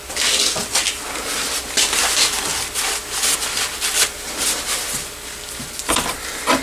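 A cloth shop towel rubbing and rustling against a turned steel part held in a stopped lathe chuck. There are a few light metal knocks, one about two seconds in and two more close together near the end.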